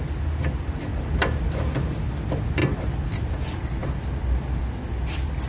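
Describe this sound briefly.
Irregular light metallic clicks and knocks of a steel pry bar working against the suspension arm while a new strut is levered into line with its lower mount, over a steady low hum.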